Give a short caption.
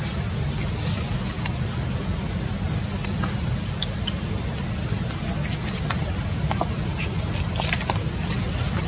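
Steady, high-pitched trilling drone of insects, with a few faint scattered clicks and rustles.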